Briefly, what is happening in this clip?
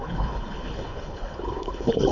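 Scuba diver breathing through a regulator underwater.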